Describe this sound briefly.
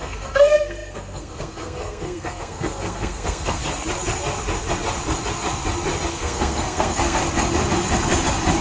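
A steam-hauled passenger train drawing near and passing close by.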